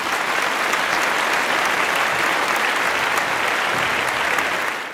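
Applause from a crowd, steady throughout and cut off suddenly near the end.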